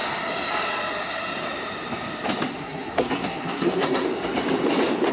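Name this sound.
train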